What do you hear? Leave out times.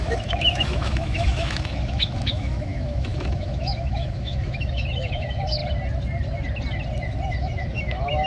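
Small birds chirping and twittering in many short, high calls, over a steady low rumble.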